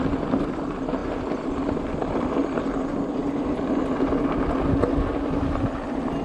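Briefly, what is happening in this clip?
Mountain bike rolling fast downhill on a loose dirt and gravel trail: tyres rolling over the dirt, the bike rattling and knocking over bumps, with a steady hum underneath and wind on the microphone.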